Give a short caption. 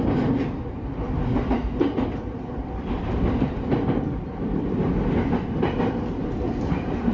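Cabin running noise of a JR East E217-series commuter train's motor car, which has Mitsubishi IGBT-VVVF traction equipment, under way.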